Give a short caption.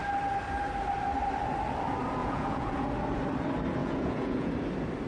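Lisbon Metro train running.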